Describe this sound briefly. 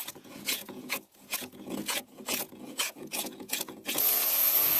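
Drawknife shaving the outside of a Douglas fir log in a quick series of short scraping strokes.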